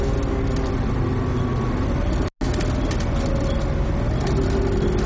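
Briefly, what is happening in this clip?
Volvo B7TL double-decker bus's six-cylinder diesel engine working hard through its ZF Ecomat automatic gearbox, its pitch rising and falling repeatedly as it accelerates and changes gear.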